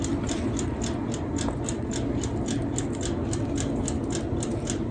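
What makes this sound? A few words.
ticking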